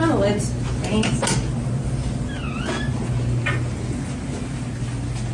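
A door being unlocked and opened: a few sharp clicks of the latch, then a short chirp that falls and rises near the middle, over a steady low hum.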